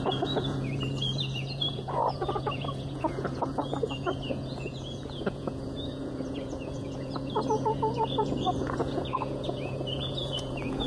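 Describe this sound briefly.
A flock of hens clucking, with short, louder squawks scattered irregularly throughout.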